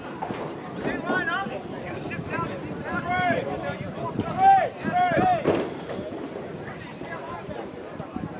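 Several voices of players and spectators talking and calling out over each other, with no clear words. The calls are loudest about three to five seconds in, and a single sharp clap or knock comes near the end.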